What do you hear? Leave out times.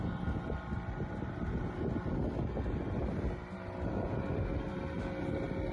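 A small wooden motorboat's engine running steadily under way, with wind buffeting the microphone.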